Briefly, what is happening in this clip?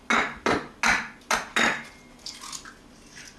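An egg knocked against the rim of a small ceramic bowl to crack it.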